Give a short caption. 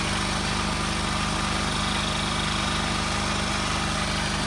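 Small gasoline portable generator engine running steadily after repair, its faulty low-oil shutoff disconnected and fresh gas in the tank; the carburetor is still untuned.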